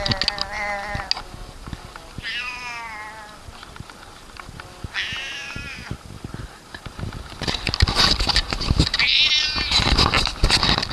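Siamese cat yowling: four long, drawn-out meows a couple of seconds apart, their pitch bending as they go. In the last few seconds a run of sharp clicks and rustling sounds alongside the final call.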